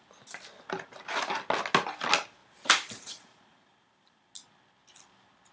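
A trading card being slid into a clear plastic sleeve and rigid top loader: a run of short plastic scrapes and rustles over the first half, then a single faint tick.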